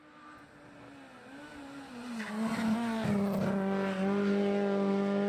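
Hill-climb race car engine approaching at high revs and growing louder. Its note drops in pitch about two seconds in, then holds steady and loud through the bend before cutting off abruptly near the end.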